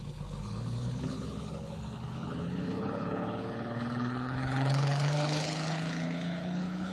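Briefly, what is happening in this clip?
A classic car's engine runs at a steady idle.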